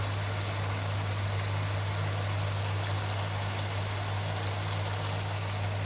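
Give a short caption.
Lamb liver, onions and sauce simmering in a frying pan: a steady soft sizzle and bubbling over a constant low hum.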